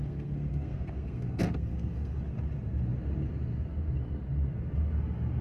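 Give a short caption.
A car driving, heard from inside the cabin: a steady low engine and road hum.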